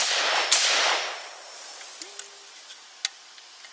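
M14-pattern semi-automatic rifle in 7.62 NATO firing the last two shots of a rapid string, about half a second apart, each report echoing and fading over about a second; then a few faint clicks.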